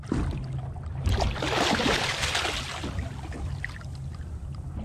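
Water splashing beside a boat as a hooked black rockfish thrashes at the surface while it is grabbed by hand, loudest for a couple of seconds starting about a second in, over a steady low hum.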